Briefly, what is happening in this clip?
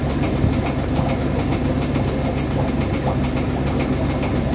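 Aquarium equipment running: a steady low hum under a fast, even crackle that does not change.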